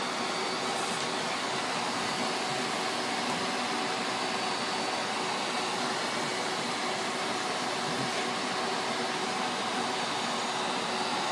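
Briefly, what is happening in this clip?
Shop vac running steadily: a constant rush of air with a faint high whine from the motor.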